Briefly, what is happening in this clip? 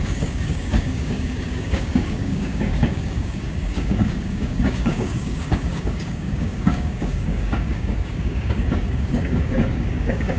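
A steam-hauled train of passenger coaches rolling past, its wheels clicking over the rail joints with a steady rumble.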